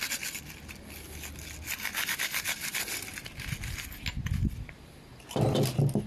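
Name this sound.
wire brush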